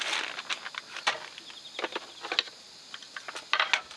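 Objects being handled: a short rustle, then a string of sharp clicks and light knocks, the loudest a quick cluster near the end.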